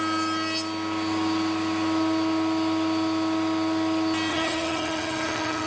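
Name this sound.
router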